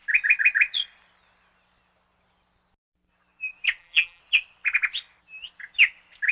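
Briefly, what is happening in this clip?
Bird chirping.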